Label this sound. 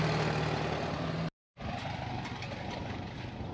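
tractor engine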